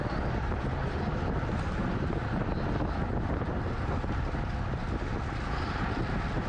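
Steady, loud wind rush buffeting a GoPro's microphone on a bicycle moving at racing speed.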